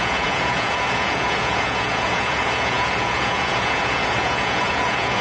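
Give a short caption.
Metal lathe running under cut as a boring bar machines the bore of a spinning workpiece to seat a taper roller bearing: a steady machining noise with a thin, constant tone, no breaks.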